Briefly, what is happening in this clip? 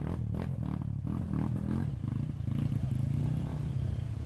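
Dirt bike engines running hard under load as bikes climb a muddy bank, their rear wheels spinning in the mud.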